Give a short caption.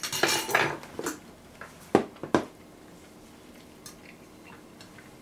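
Cutlery and tableware clinking against stainless steel bowls while a meal is served and eaten.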